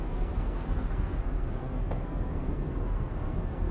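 Steady low rumble of road traffic, with cars and taxis moving through a covered concrete pickup area.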